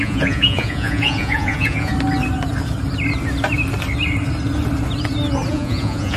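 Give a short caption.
Backyard chickens.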